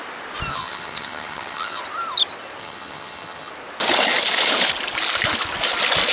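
Hooked brown trout thrashing and splashing at the water's surface as it is reeled in: a loud rush of splashing starts suddenly about three and a half seconds in. Before it, a quiet river background with a few short bird chirps.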